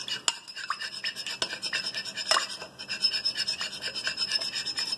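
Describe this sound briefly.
Metal spoon stirring a runny coffee-and-oil mixture with garlic bits in a ceramic bowl.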